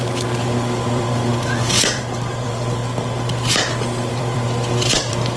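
Kitchen knife slicing through an apple and striking the cutting board three times, each a sharp knock about a second and a half apart, over a low steady hum. Near the end come two quick knocks close together.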